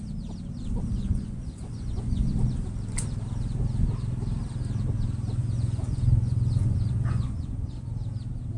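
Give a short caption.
Chickens clucking, with rapid high chirps repeating throughout.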